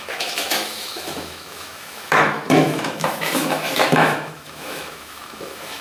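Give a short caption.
Metal probe housing for an SBT-10 pancake Geiger tube, with its cable, being handled and set down on a table: scattered light knocks.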